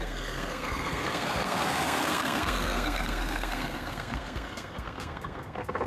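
Redcat Earthquake 8E electric RC monster truck running on asphalt: the sensored brushless motor and the tyres on the road make a noisy whir that swells to a peak about one and a half seconds in, then fades as the truck runs away.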